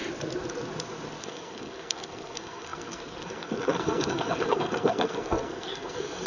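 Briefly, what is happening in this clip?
Scuba diver breathing through a regulator underwater.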